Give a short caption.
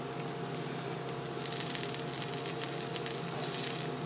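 Butter and chicken sizzling quietly in frying pans.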